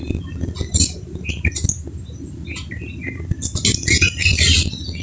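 Flour-coated eggplant slices shallow-frying in a little oil, crackling and spitting in scattered small clicks. About four seconds in, a spatula scrapes and clinks against the pan as a slice is turned, and the crackling gets busier.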